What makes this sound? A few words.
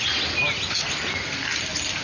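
birds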